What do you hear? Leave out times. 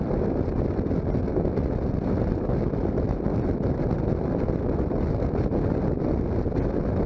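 Steady rush of wind on the microphone of a motorcycle riding at speed in sixth gear, with engine and road noise blended underneath. The level holds even with no sudden sounds.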